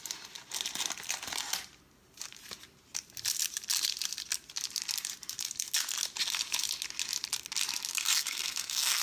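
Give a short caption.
A foil 1992 Pro Set NFL Series 1 card pack being torn open and crinkled by hand.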